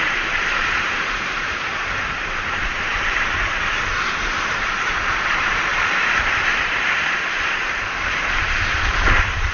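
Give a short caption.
Whitewater rushing and churning around a whitewater kayak running a rapid, with steady low buffeting on the microphone.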